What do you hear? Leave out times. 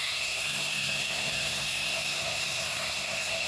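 Cordless drill spinning up to a steady whine as it bores a 3/16-inch hole through a metal mounting plate and door frame.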